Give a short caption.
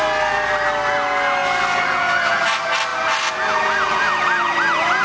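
Several fire-engine sirens sounding at once: overlapping wails that slide slowly up and down in pitch, with quick yelping passages now and then.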